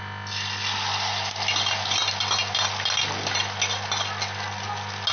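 Beaten egg sizzling on a hot flat griddle (tawa) as it is poured on, starting a fraction of half a second in, with frequent sharp crackles of spitting oil over a steady hiss.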